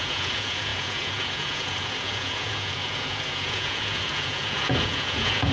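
Boneless chicken pieces sizzling steadily as they fry in oil in a non-stick pan. Three short knocks of the spatula on the pan come near the end, and the sizzling cuts off abruptly just before the end.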